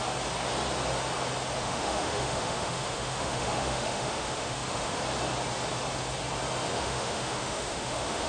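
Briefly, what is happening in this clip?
Air rowing machine's flywheel fan whooshing steadily under continuous rowing, swelling and easing in a slow rhythm with the strokes.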